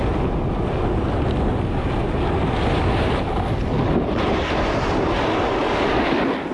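Wind rushing over a selfie-stick camera's microphone as a snowboard slides and carves down packed snow, a steady rumbling hiss that eases a little near the end.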